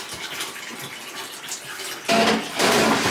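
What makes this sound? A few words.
water tap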